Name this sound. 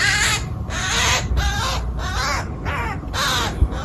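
magpie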